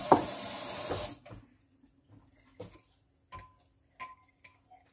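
Tap water running, shut off suddenly about one and a half seconds in. Then a metal spoon clinks lightly against a glass bowl of sauce a few times as it is stirred.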